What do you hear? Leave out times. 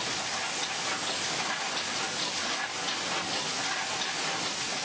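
Total closure shrink-wrap packaging machine running, a steady, even rush of machine noise strongest in the upper range.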